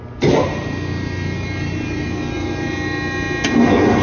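Cincinnati 60CBII hydraulic press brake's pump motor starting up about half a second in, with a sudden jump in level, then running with a steady hum and whine. A single sharp click near the end.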